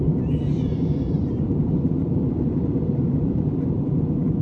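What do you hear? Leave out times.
Steady, deep noise of a jet airliner's engines and rushing air heard inside the cabin.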